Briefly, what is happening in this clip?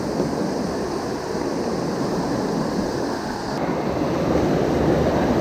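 Shallow stream rushing over rocks and boulders.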